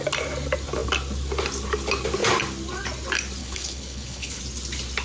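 Thick avocado smoothie with uncrushed ice chunks being tipped from a jug into a glass: a run of small clicks and knocks as the ice and jug tap against the glass. A steady low hum runs underneath.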